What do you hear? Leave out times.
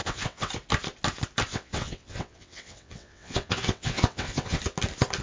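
A deck of tarot cards being shuffled by hand, a fast run of soft card flicks and slaps.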